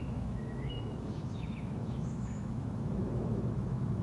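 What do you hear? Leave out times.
Long-tailed tits calling as they settle to roost: thin, high, short notes and a few brief rattling trills, scattered throughout.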